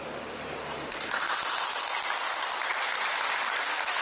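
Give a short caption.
A crowd of spectators applauding.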